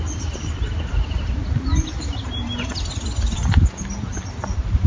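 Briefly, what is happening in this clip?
Small birds chirping.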